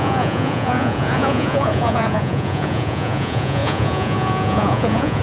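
Busy street ambience: several people talking over one another at a market stall, with a steady rumble of traffic underneath.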